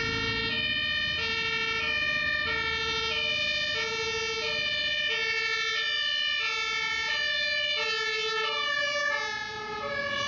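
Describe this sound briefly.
German two-tone emergency siren alternating high and low on a white MAN emergency truck driving past, with its truck engine running underneath.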